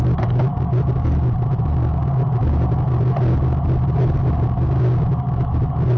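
Loud, steady low rumble of wind and road noise on a camera moving with a bicycle race, with a few faint clicks scattered through it.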